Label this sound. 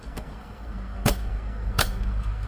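ladder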